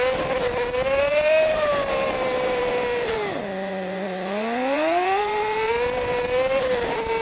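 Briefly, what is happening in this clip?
Yamaha YZF-R6 600cc inline-four sport-bike engine pulling through city traffic, heard from the rider's seat.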